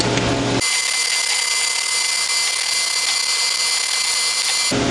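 Steady high-pitched tones over a hiss, lasting about four seconds and starting and stopping abruptly; the low room sound drops out while they play.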